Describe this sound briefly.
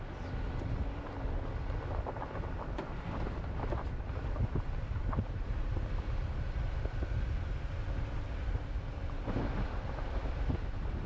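Off-road vehicle driving along a gravel dirt trail, heard from a camera on its hood: steady wind noise on the microphone over the low hum of the engine and the rumble of the tyres. The engine pitch rises and falls slightly as the vehicle moves.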